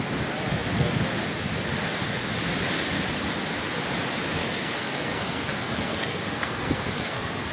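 Sea waves washing and breaking against a rocky shore, a steady rushing noise that holds at an even level throughout.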